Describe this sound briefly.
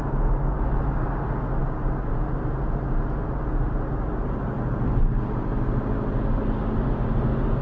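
Inside a car on the motorway: steady tyre and road noise with a low engine hum.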